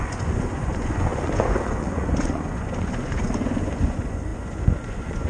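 Mountain bike riding fast down a dirt trail: steady rumble of wind on the camera microphone, tyres rolling over dirt and the bike rattling, with a sharp knock about four and a half seconds in.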